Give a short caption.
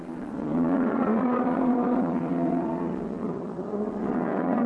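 Engines of 1960s GT racing cars passing one after another.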